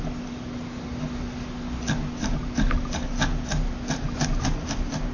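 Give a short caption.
Knife cutting food on a wooden cutting board.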